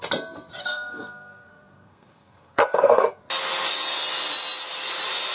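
A hammer strikes the steel valve collar of a disposable helium cylinder a few times, each blow ringing. After a short pause an angle grinder bites into the steel of the depressurised cylinder: a loud, steady grinding hiss for the last two seconds or so, the first cut into the canister.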